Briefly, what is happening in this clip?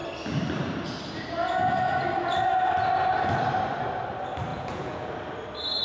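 Basketball game sounds in a large, echoing gym: a ball bouncing on the hardwood floor amid indistinct voices of players and spectators calling out.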